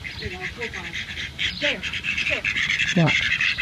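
A herding dog panting fast and hard while working.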